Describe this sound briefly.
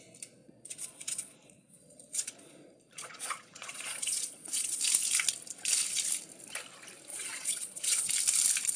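Water scooped from a tub with a plastic jug and poured over a dog being bathed, splashing onto its coat and the ground in repeated pours with short pauses between.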